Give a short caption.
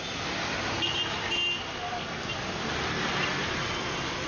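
Busy city street traffic.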